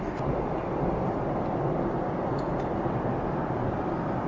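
Steady in-flight cabin noise of a Boeing 777-300 airliner: an even, low rush of airflow and engine noise, with a few faint light clicks.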